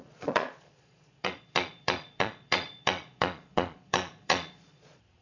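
A hammer driving a wooden wedge into the top of a new axe handle, seated in the eye of an old felling axe head: a few uneven blows, then a steady run of about ten strikes, roughly three a second, that then stop.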